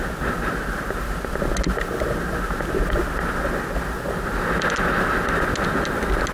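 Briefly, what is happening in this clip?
Riding noise picked up by a bicycle-mounted camera: a steady rush of wind and tyre noise.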